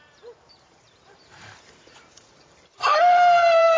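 A farm animal's loud, long call that starts suddenly about three seconds in and holds a steady pitch. Faint high chirps come before it.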